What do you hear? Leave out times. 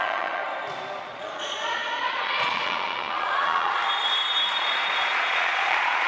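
Indoor volleyball match.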